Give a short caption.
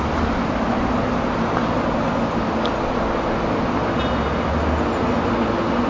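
City road traffic: vehicles running and passing, with a low engine hum that grows gradually louder.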